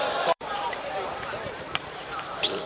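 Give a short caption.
Voices of players and onlookers calling out over a hard-surface football pitch, with several sharp thuds of the ball being kicked.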